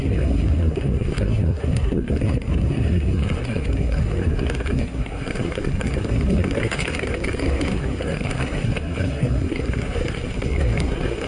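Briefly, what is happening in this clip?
Mountain bike riding fast down a rough dirt singletrack: wind buffeting the microphone over a steady rumble, with uneven jolts and rattles as the bike bounces over the ground.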